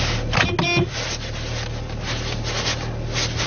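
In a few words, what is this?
car chime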